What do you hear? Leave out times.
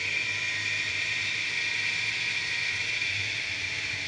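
Polaris Indy snowmobile running steadily along a trail: engine drone with track and wind hiss, the engine pitch drifting slightly up and down with the throttle.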